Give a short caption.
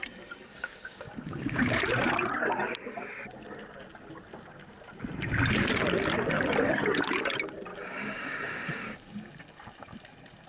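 Scuba diver breathing through a regulator underwater: a fainter hiss on each inhalation.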